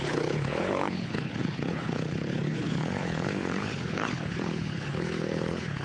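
Enduro dirt bike engines revving, the pitch rising and falling over a steady engine drone.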